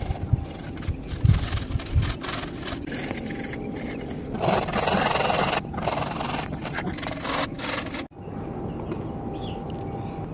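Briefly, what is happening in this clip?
Raw potato being grated on a hand grater into a glass bowl.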